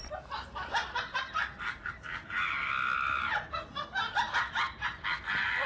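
People laughing, with a high-pitched shriek lasting about a second, about two and a half seconds in, over scattered light knocks and clicks.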